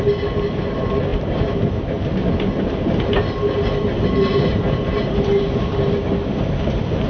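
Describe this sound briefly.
Manx Electric Railway saloon tramcar running on the line, heard from inside the wooden saloon.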